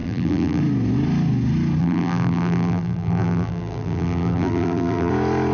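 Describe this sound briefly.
Formula Offroad hillclimb buggy's V8 engine revving hard, its pitch rising and falling over and over as the throttle is worked.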